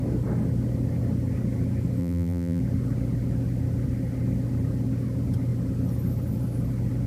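Steady low rumble and hum of distant city traffic, unchanging throughout.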